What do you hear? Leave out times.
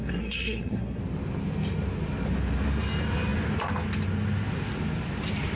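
Steady low hum of a running vehicle engine, with scattered metallic clinks and knocks as a hydraulic bottle jack and its steel handle are worked and the jack is moved and set down on a stone block.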